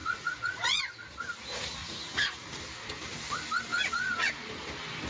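Puppy whimpering from cover in quick runs of short, high yelps, with one louder rising squeal about half a second in.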